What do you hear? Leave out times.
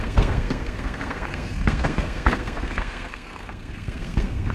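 Mountain bike descending a dirt singletrack trail, heard from a camera on the rider: tyres rolling over packed dirt and roots, with many sharp knocks and rattles from the bike over bumps, over a low rumble of wind on the microphone.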